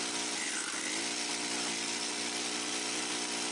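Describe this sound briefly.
Air-cooled VW flat-four (1745cc) with twin Dellorto FRD 34 carburettors running at idle on 50 idle jets.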